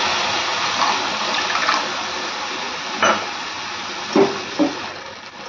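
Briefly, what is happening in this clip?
Grated carrots cooking in ghee and milk in a nonstick pan, sizzling steadily as a little water goes in to help them cook through.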